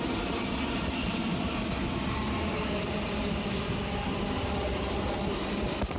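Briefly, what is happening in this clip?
Passenger train running at speed.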